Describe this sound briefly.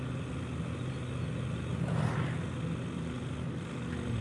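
JCB 3DX backhoe loader's diesel engine running steadily while the backhoe arm digs and swings, the engine note shifting now and then as the hydraulics take load.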